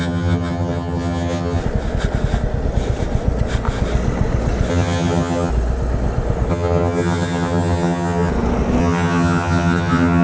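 Royal Enfield Classic 350's single-cylinder engine running steadily while the motorcycle rides a rough dirt road, with a few short knocks along the way. A steady higher tone joins the engine note about two-thirds of the way in.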